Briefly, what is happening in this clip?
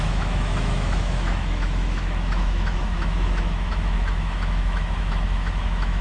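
Semi truck's diesel engine idling, heard from inside the cab.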